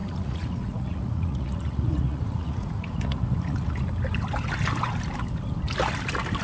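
Hands splashing and sloshing in shallow muddy water while feeling along the bottom of a water-filled pit for fish, with scattered small splashes and two louder bursts of splashing about four and a half and five and a half seconds in.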